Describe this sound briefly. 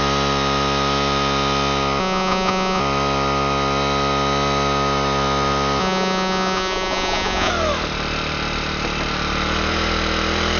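Petrol-powered rope ascender's small engine running at a steady high speed as it hauls a climber up the rope.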